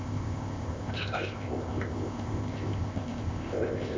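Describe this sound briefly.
Cooking oil poured from a plastic jug into a glass Erlenmeyer flask.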